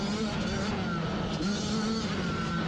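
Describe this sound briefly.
On-board sound of a motocross bike racing in a pack: its engine revs up and down through the gears, with the engines of other bikes close by rising and falling in pitch around it.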